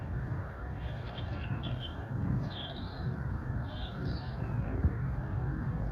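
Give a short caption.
Small birds chirping in short bursts, in two spells, over a steady low outdoor rumble.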